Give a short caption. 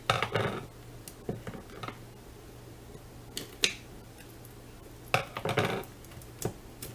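Kitchen scissors snipping at a plastic hot dog package.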